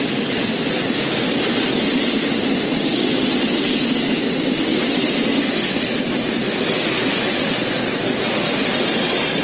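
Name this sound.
freight train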